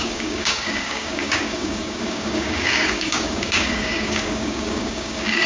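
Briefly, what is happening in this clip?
3D-printed string-climbing rocket toy whirring in three short spells as its dual spools wind and unwind on the string, with several sharp plastic clicks and knocks in between. A steady low hum lies underneath.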